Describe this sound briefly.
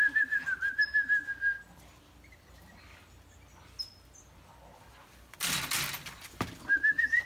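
A person whistling to call a dog.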